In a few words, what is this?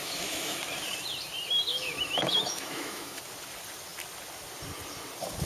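bird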